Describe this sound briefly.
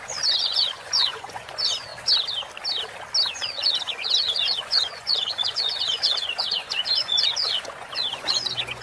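Kecial kuning white-eyes giving a very busy run of 'ciak-ciak' chirps, many short falling notes in fast volleys that barely pause, over a steady hiss of running water.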